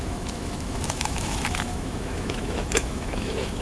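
A person chewing a macaron close to the microphone: soft, scattered crunches and mouth clicks of the meringue shell, a few each second.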